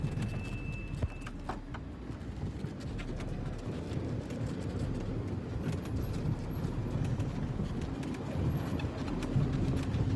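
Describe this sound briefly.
Wheels rolling over cobblestone paving, a continuous clatter of small knocks and rattles.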